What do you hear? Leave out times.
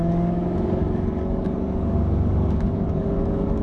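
C7 Corvette Stingray's 6.2-litre LT1 V8 through a loud exhaust, heard inside the cabin, pulling through the gears of its manual gearbox.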